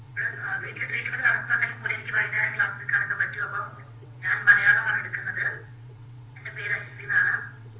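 A person speaking over a video call, the voice thin and phone-like, in three stretches with short pauses, over a steady low electrical hum.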